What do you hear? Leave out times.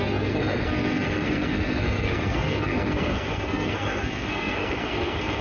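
Steady low engine drone of a Nile cruise boat under way, with a steady hiss over it.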